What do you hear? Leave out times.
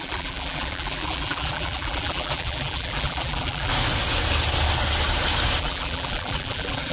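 Garden pond waterfall and fountain trickling, faint and steady.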